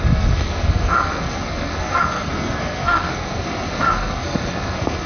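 A bird calling four times, evenly spaced about a second apart, over a low background rumble.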